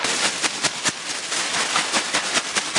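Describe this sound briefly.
Hot oil in a cast-iron camp oven sizzling and crackling as potato chips deep-fry. It is a dense, steady hiss full of fine crackles that changes abruptly a few times.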